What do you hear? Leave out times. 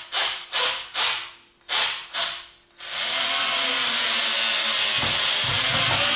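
Cordless drill driving a screw. Several short trigger bursts come first.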